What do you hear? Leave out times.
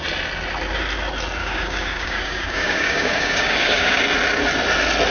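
N gauge model train running on the layout's track: the small electric motor's whine and the rapid clicking of wheels over the rails.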